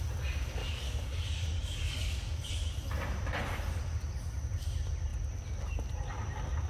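Outdoor ambience: a steady low rumble with a thin, steady high whine, a few faint high chirps in the first half, and a brief rustle a little past halfway.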